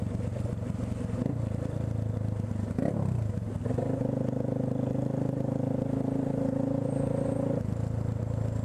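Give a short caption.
Yamaha motorcycle engine running at low revs while the bike filters slowly through traffic. The note rises and falls with the throttle and drops away briefly a few times.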